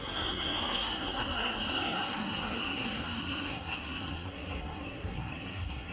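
Jet aircraft engines running: a steady rumble under a high whine that slowly falls in pitch.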